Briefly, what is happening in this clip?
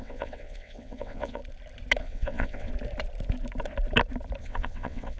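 Underwater sound picked up by a camera held below the surface while snorkeling: a constant low, muffled rumble of moving water with many scattered sharp clicks and a faint steady hum underneath.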